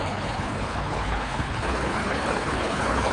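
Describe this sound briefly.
Steady road traffic noise from a busy multi-lane road: cars running past in a continuous wash of sound with a deep low rumble.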